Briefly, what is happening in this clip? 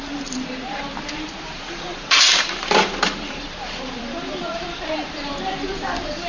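Indistinct voices of people talking, too faint to make out words.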